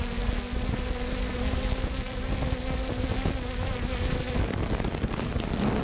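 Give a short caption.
A drone's electric motors and propellers whine steadily, heard through the camera mounted on it, with wind rushing over the microphone.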